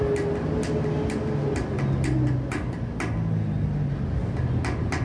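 Light hammer taps on a metal bearing drift set in a Paps Pro 1 bicycle hub, working a sealed bearing during a bearing replacement. About two taps a second, with a pause a little after the middle, over a steady low rumble.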